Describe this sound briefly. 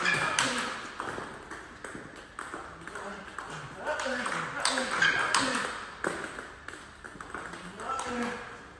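Table tennis balls being hit in quick succession during a multiball drill: a rapid, irregular run of sharp clicks as balls are struck by bats and bounce on the table. A person's voice is heard at times.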